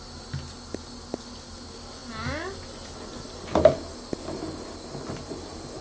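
A toddler in a bathtub gives a brief rising squeal about two and a half seconds in and a short loud vocal sound just before four seconds. Between them there is a steady faint hiss and a few small knocks.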